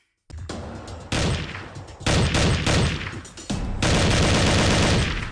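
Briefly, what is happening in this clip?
Automatic rifle fire in several bursts.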